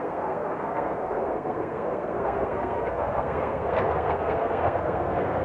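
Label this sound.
jet engine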